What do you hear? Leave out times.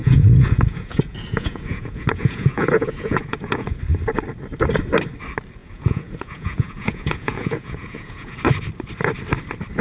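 Irregular clatter, knocks and scuffs of a full-suspension mountain bike being handled over loose rocky ground.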